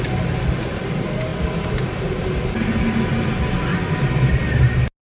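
A car on the move: a steady low road-and-wind rumble. It cuts out to silence about four and a half seconds in.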